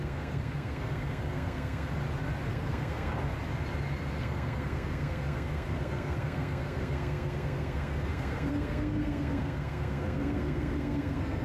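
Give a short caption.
Steady low mechanical rumble of a container ship's machinery on deck.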